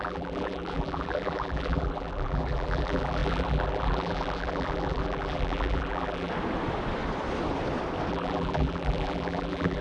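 River rapids rushing and splashing around a canoe as it runs a chute of standing waves, with wind rumbling on the microphone.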